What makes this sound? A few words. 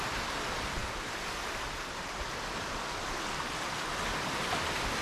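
ocean waves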